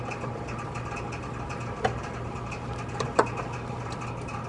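Channel-lock pliers crimping a copper refrigerant line onto a condenser's brass service-valve stub, with three sharp metal clicks, one about two seconds in and two close together a little after three seconds, over a steady low hum.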